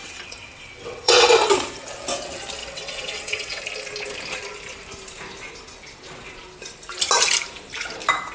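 Boiled drumstick pieces and their cooking water poured from a pressure cooker into a perforated stainless steel colander: a sudden splash about one and a half seconds in, then liquid trickling and dripping through the holes, and a second splash near the end.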